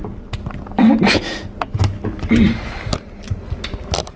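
Plastic scoop scraping and clicking against hard ice cream and the sides of a plastic tub, in a run of short sharp scrapes and knocks, with two brief vocal sounds.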